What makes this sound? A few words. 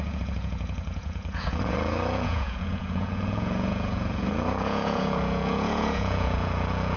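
ATV engine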